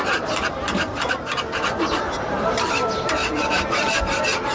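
Metal spatula scraping again and again across a flat griddle as a dosa is loosened and folded.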